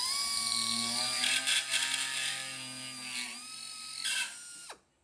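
Pneumatic air drill spinning a countersink cutter in a depth-stop cage, cutting a screw-hole countersink into an aluminium wing spar flange. It gives a steady high whine with rough cutting chatter in the middle, then spins down with a quickly falling whine about five seconds in.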